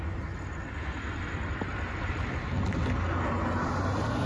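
A car coming along the road, its engine and tyre noise growing louder about three seconds in over a steady low hum.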